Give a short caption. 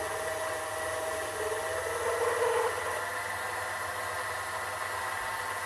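Sherline micro lathe running steadily with a whine from its motor and spindle while a brazed carbide insert tool turns a bar of steel.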